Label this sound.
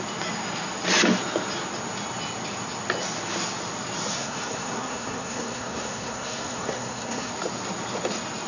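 pen on paper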